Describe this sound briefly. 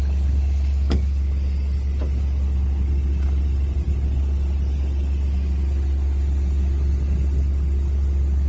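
Scania R tractor unit's diesel engine idling, a steady deep rumble with no change in speed.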